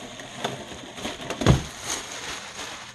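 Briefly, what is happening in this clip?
Cardboard and plastic packaging crackling and rustling as a boxed countertop grill is unpacked.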